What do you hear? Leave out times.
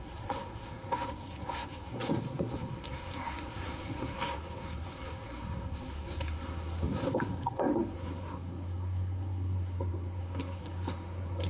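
Spin-on fuel filter and water separator being unscrewed and pulled off by hand: scattered clicks, knocks and small rattles of the canister and nearby parts being handled.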